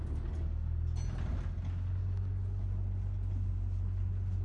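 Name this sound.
bus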